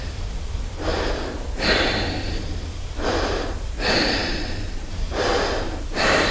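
A woman breathing audibly and deeply through a close microphone, long even inhales and exhales of about a second each, while she holds a side angle yoga pose.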